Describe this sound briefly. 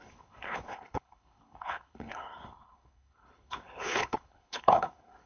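Tableware handling during a meal: a plastic spoon scraping and stirring rice into soup in a plastic takeout container, with scattered sharp clicks and clinks of dishes, a glass soju bottle and a shot glass.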